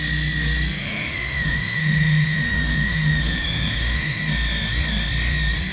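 DeWalt 20V cordless angle grinder with a sanding wheel grinding down weld high spots on a metal wood-stove plate. A steady high whine with a rasping grind, its pitch dipping slightly now and then as the disc is pressed into the metal.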